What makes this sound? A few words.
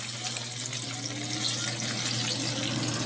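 frying oil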